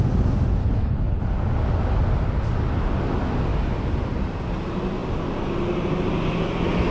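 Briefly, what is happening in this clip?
Car driving: steady road and wind rumble.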